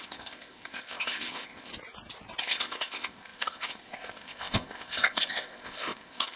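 Irregular small clicks, taps and scrapes of a hand tool working on a metal light-bar mounting bracket on a roof rack, with a single heavier knock about four seconds in.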